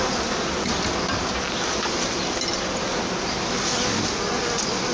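Honeybee colony buzzing steadily from an open hive, with a few light knocks about half a second in, a second in, and again near the end.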